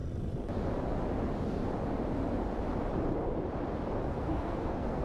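Strong wind buffeting the microphone in flight through a gusty wind storm: a steady rushing noise that gets louder about half a second in.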